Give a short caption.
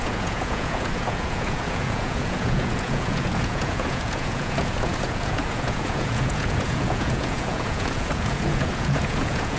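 Steady rain falling on an attic skylight's glass pane, with individual drops ticking sharply against it. Low rumbles of distant thunder come and go underneath.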